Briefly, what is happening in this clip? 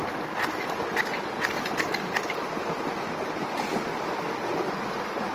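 Knife blade scraped in quick short strokes over a tin of fatwood shavings to light a fire.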